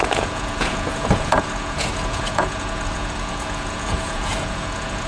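A few sharp clicks and knocks in the first three seconds, the loudest about one and a half seconds in, over a steady background hum.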